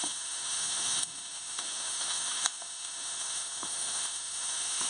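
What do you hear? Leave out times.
Chopped red onions sizzling in hot oil in a metal wok, stirred and scraped about with a wooden spatula.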